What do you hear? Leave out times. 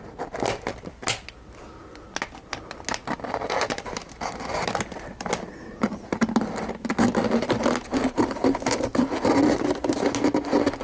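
A utility knife cutting open a clear plastic drink bottle: a long run of quick crackles, clicks and scrapes as the blade works through the plastic and the bottle flexes.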